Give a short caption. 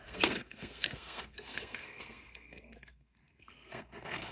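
A large cardboard shipping box being opened and unpacked by hand: irregular bursts of tearing and scraping of cardboard and packing.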